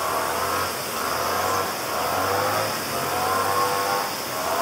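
Hornet buzzing in flight, its pitch wavering and swelling every second or so as it moves about.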